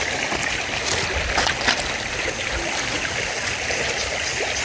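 Steady rush of running water, with one sharp click nearly two seconds in.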